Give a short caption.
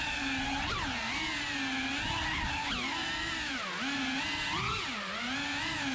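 Cinewhoop FPV drone's small brushless motors and ducted propellers whining steadily, heard close up from the drone itself. The pitch keeps sagging and rising again as the throttle is worked through tight turns, with several quick sharp dips.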